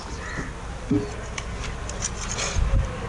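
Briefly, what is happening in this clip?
Scattered light clicks and taps of an auto-rickshaw headlamp unit and its bulb holder being handled and pulled apart.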